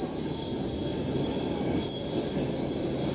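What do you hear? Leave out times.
Stockholm Metro C6 subway car running through a tunnel, heard from inside the car: a steady rumble of wheels on rail.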